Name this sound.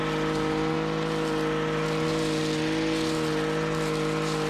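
brush trimmer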